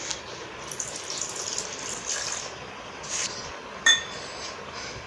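Milk being poured from a steel tumbler into a plastic blender jar, a faint steady pour, with one sharp clink about three and a half seconds in.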